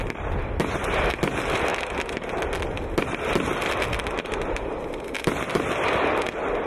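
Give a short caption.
Le Tigre Pyrokit 64 fireworks firing in quick succession: a dense, unbroken stream of small pops and crackles as tails rise and stars burst, with a sharper bang standing out now and then.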